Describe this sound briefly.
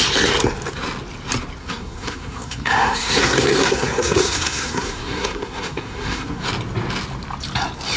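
Close-up eating sounds of someone biting into and chewing a purple cabbage-shaped piece. About five loud bursts of crunching are spread through, with quieter wet chewing between them.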